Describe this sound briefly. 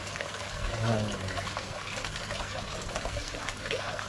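Water trickling and splashing steadily into an aquaponics fish pond.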